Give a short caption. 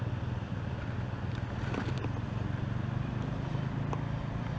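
A steady low rumble, engine-like, with a few faint clicks and knocks.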